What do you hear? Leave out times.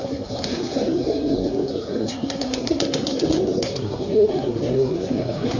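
Domestic pigeons cooing steadily in the background.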